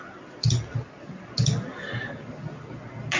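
Three short, sharp clicks over faint room tone: two about a second apart, the third near the end.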